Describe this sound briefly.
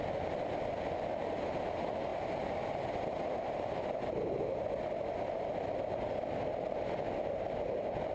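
Motorcycle being ridden along a winding road: a steady engine drone mixed with wind rush.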